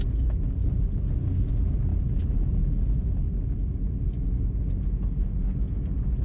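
Car driving on a dusty dirt road, heard from inside the cabin: a steady, loud low rumble of engine and tyres, with scattered faint clicks.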